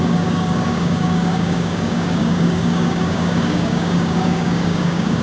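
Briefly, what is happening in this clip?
A steady low mechanical drone at an even level, with faint short tones coming and going above it.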